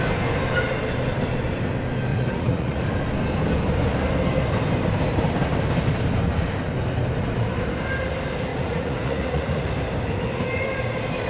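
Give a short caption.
Norfolk Southern intermodal freight train's cars passing close by: a steady rumble and clatter of wheels on the rails from double-stack container cars and trailer-carrying flatcars, with a steady whine running under it.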